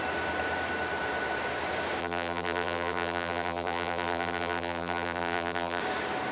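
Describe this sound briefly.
Guilford diesel locomotives running steadily at the head of an approaching freight train, with a low, even engine rumble.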